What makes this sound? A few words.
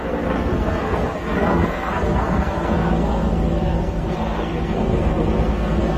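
engine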